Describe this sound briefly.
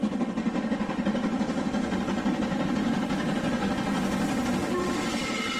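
LMS Black Five 4-6-0 steam locomotive working on full power at speed, its rapid exhaust beat growing louder as it approaches.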